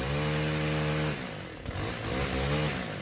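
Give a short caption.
Stihl FS 91 R brushcutter's 28cc 4-MIX engine revved.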